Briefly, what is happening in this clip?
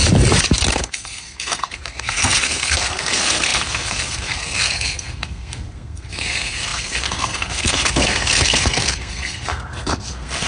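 Corn leaves rustling and scraping as they are brushed and pushed aside by hand.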